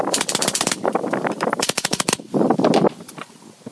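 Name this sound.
nail gun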